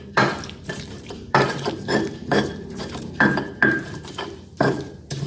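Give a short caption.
Stone pestle grinding soft boiled chillies, shallots, garlic and tomatoes into sambal in a stone cobek mortar.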